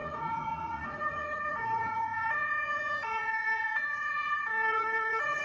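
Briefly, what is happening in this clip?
Police car's two-tone siren alternating between a high and a low note, growing louder as the car approaches.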